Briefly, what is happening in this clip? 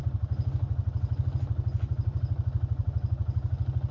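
An engine idling with a steady low rumble.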